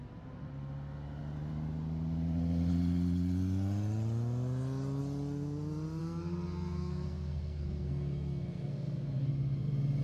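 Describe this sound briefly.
Motorcycles riding through a hairpin bend, their engines revving harder as they accelerate out of it, with the pitch climbing in several rising sweeps.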